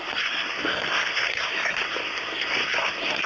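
Irregular light clicks and rustling over a steady hiss: handling noise of a handheld camera moving among tall weeds.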